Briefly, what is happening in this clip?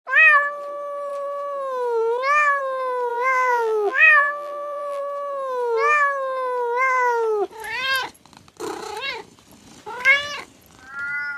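Domestic cat meowing.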